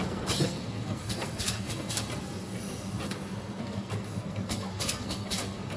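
Automatic can sealing line with its star wheel and conveyor running: a steady machine hum with irregular sharp clicks and clanks from the mechanism and tins.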